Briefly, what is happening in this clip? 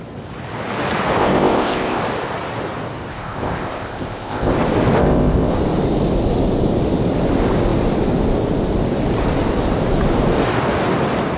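Sea surf washing onto the beach, swelling and easing several times, with wind buffeting the microphone.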